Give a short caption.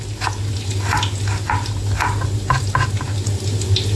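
Kitchen knife slicing leaves on a cutting board: sharp taps in irregular runs of several quick strokes, with short pauses between runs. Behind them, tempe frying in hot oil gives a steady sizzle.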